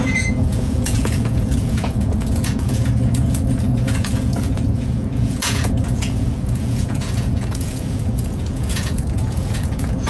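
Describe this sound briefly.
A small wood-burning tent stove being tended by hand.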